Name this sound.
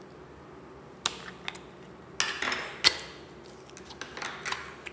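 slime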